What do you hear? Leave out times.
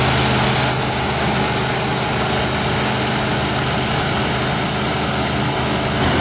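Claas Dominator 98 SL Maxi combine harvester running steadily under load, its diesel engine and threshing gear making a loud, even hum.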